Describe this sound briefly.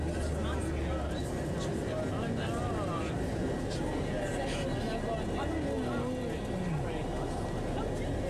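Steady low drone of a coach's engine and road noise heard from inside the passenger cabin while it drives, with indistinct passenger chatter throughout.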